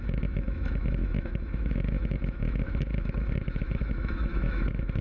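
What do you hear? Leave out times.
Mountain bike rolling along a packed gravel trail: a steady rumble of tyre and wind noise with dense, constant rattling.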